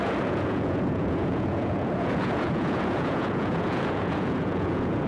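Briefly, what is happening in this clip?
Loud, steady rushing noise of an RNLI lifeboat under way in heavy seas, with engine, wind and water blended together and no let-up.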